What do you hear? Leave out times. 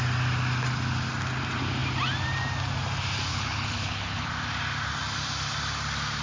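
Twin electric motors and propellers of an FMS Tigercat RC model taxiing at low throttle after landing.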